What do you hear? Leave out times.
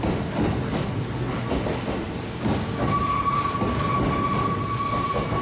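Kintetsu electric commuter train pulling into a station platform, its wheels clacking over rail joints.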